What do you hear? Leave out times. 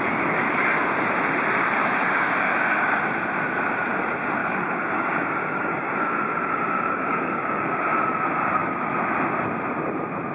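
McDonnell Douglas MD-11's three General Electric CF6 turbofans on the landing rollout.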